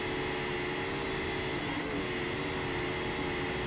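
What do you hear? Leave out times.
Quadcopter's motors and propellers running with a steady whine, heard from the drone's own camera.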